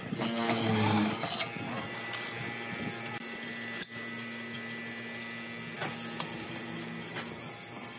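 Hollow-chisel mortiser running, its square chisel and auger boring a mortise into a block of wood, with a steady motor hum. The first second or so is louder, and there is a single sharp click about four seconds in.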